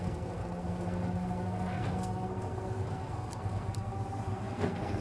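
Inside an old electric tram running along its track: a steady low hum from the motors and running gear, with a few sharp clicks and knocks along the way.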